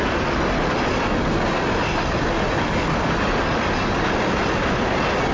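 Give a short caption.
Freight train of open-top hopper cars rolling past: a loud, steady rumble and rattle of steel wheels on the rails.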